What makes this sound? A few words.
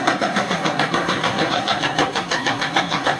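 hydraulic breaker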